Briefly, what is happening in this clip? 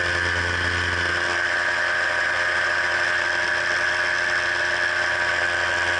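Paramotor engine and propeller running steadily in flight, a loud, even drone with a strong high whine.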